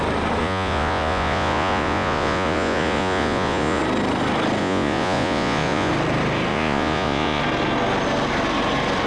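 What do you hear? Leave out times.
Airbus H145 helicopter running on the ground with its rotor turning: a steady high turbine whine over loud rotor noise.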